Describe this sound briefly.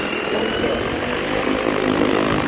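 SAB Goblin Black Thunder 700 electric RC helicopter spooling up.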